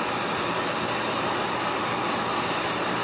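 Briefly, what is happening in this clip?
Steady, even rushing noise with a faint low hum, the sound of a running fan or blower, unchanged for the whole stretch.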